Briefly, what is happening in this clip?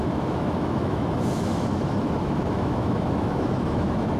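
Cat purring steadily right at the microphone, a continuous low rumble.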